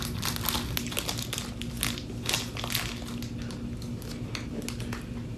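Plastic snack packet of Lance peanuts crinkling as it is handled: an irregular run of quick crackles throughout.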